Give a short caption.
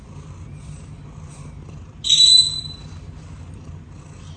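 A cat purring steadily, a low continuous hum. Two short, high-pitched sounds cut in over it.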